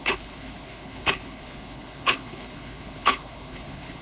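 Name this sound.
wall clock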